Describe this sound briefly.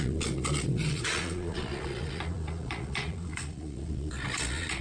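Hands handling and fitting small balsa model-aircraft parts on a cutting mat.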